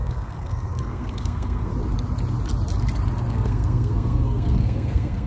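Footsteps and light rustling through grass while walking, with a few faint clicks, over a low steady rumble.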